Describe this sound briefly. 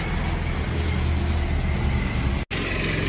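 Road traffic.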